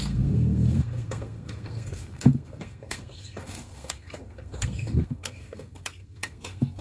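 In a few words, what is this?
spoon scraping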